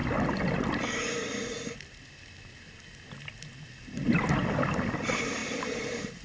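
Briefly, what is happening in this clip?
Scuba diver breathing through a regulator, heard underwater.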